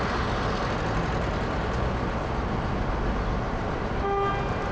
Valparaíso, Chile - church bells and car tyres
Sunday church bells and a typical sound of this corner: car horns and squeaking tyres, because of a very steep road with curves.
(Sony PCM D50)
Valparaíso, Región de Valparaíso, Chile